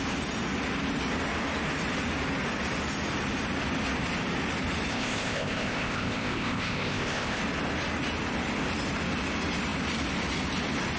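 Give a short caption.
Freight train of loaded open wagons rolling past, a steady, loud rumble of wheels on rails with a few brief high wheel squeals.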